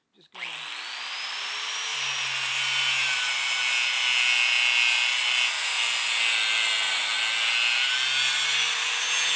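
Angle grinder with a cutting disc cutting through a heavy copper battery cable clamped in a bench vise. It starts about half a second in with a steady high whine over a grinding hiss, its pitch wavering as the disc bears into the cable.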